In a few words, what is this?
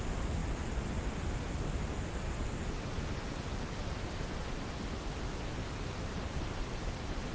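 pink noise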